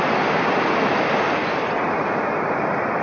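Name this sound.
water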